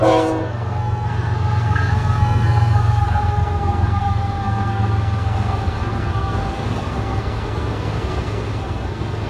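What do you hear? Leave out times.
Freight trains passing: intermodal container cars rumble by on the rails.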